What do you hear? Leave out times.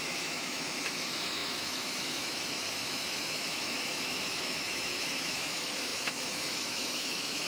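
Automatic screw-capping machine for glass bottles running.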